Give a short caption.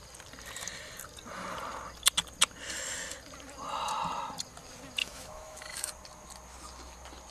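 People eating with their hands: scattered wet clicks and smacks of chewing and picking at food, with two short buzzing swells from insects in between.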